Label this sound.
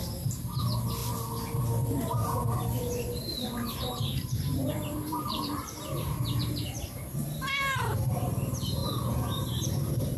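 cat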